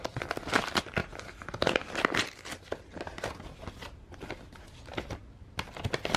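Hands tearing open a paper envelope and pulling out the note inside: irregular tearing, crinkling and rustling of paper.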